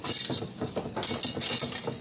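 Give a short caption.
Kettle corn kernels popping and rattling inside a lidded stainless-steel pot as the pot is shaken on a glass-top electric stove, with the pot scraping on the cooktop.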